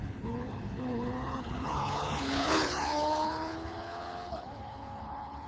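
Superbike accelerating hard toward the listener, its engine note climbing and stepping back at each upshift. It flies past about two and a half seconds in with a sharp drop in pitch, then fades as it pulls away. The sound cuts off abruptly shortly before the end.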